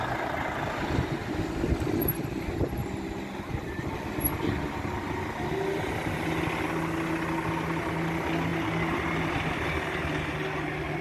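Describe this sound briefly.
Diesel engines of Volvo tractor-trailer trucks running as the rigs pull slowly through a junction.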